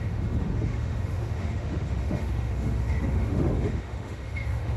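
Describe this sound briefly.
Freight trains passing close: Union Pacific diesel locomotives drone low and steady as they come alongside, while a string of autorack cars rolls by on the adjacent track with a constant noise of steel wheels on rail.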